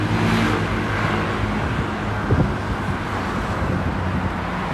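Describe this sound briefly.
City street traffic noise: steady road hum.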